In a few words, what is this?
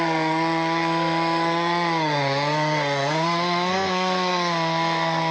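chainsaw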